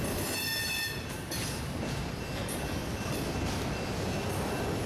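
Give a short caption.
Double-stack intermodal freight cars of a CSX train rolling past: a steady rumble of steel wheels on rail, with high-pitched wheel squeals coming and going several times.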